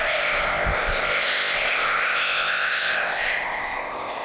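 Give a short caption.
Turbine-powered Bell 412 scale model helicopter, with a Jakadofsky Pro 5000 shaft turbine, flying: a steady turbine whine with rotor noise.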